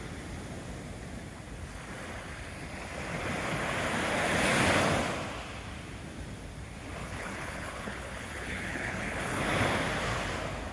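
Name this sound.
sea waves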